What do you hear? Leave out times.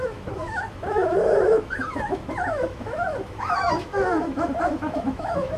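Litter of 2.5-week-old Belgian Malinois puppies making a steady stream of short whines and whimpers.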